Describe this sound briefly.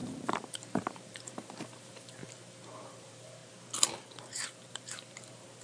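A person biting and chewing crunchy Hot Cheetos.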